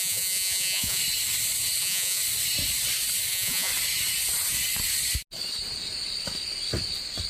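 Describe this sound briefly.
Forest ambience: a steady high hiss of insects, with scattered soft clicks and crackles.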